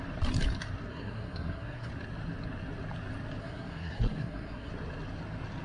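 Riding a bicycle: steady wind and tyre rumble on the moving microphone, with a quick cluster of sharp rattling knocks about half a second in and a single knock just after four seconds, as from the bike jolting over bumps.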